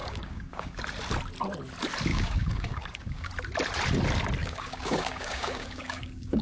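A hooked fish thrashing and splashing at the water's surface against the side of the boat as the line is pulled in, in irregular surges, with two sharp knocks near the end.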